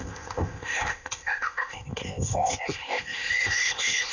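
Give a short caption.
Excited human voices: high-pitched cries and exclamations with no clear words.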